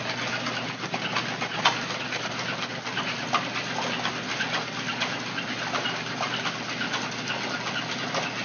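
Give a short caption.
NAO humanoid robot walking, with a steady whir from its joint motors and many irregular light clicks and taps as it steps on carpet.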